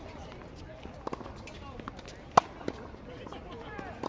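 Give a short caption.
Tennis balls struck by racquets and bouncing on a hard court during a baseline rally.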